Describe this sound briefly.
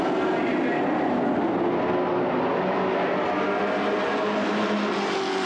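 A field of dirt-track race trucks running at racing speed: several engines overlap into one loud, continuous sound whose pitch keeps rising and falling.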